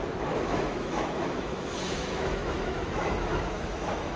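New York City Subway D train running past an underground platform: a steady rumble of wheels on rail, with a brief higher-pitched hiss about one and a half seconds in.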